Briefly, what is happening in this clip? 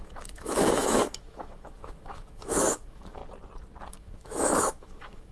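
Close-miked eating of ramen noodles.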